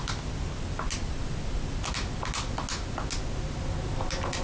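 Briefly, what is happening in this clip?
Keys being pressed: sharp, irregular clicks, some in quick runs of two to four, while the arithmetic of an average-value problem is worked out.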